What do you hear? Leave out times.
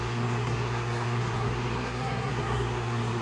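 A heavy engine running steadily.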